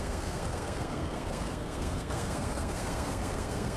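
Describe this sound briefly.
Wind rushing over the microphone of a moving motorcycle: a loud, steady, even roar that drowns out the engine.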